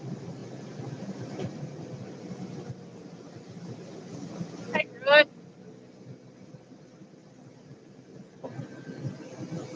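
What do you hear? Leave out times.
Boat motor running as the boat moves over the water.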